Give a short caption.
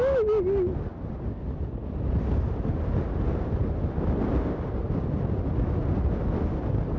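Heavy wind buffeting the microphone on a motorcycle at highway speed in a strong, gusty crosswind, a dense low rumble that swells and eases.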